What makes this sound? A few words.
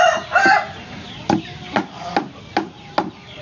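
chopping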